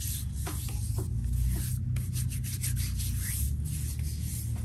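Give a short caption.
Irregular rubbing and scraping strokes on a customer's hands and nails during a manicure, over a steady low hum.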